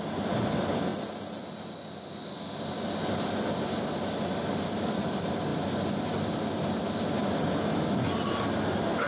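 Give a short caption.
CNC lathe running while it cuts a black Bakelite part, a steady mechanical hiss and hum.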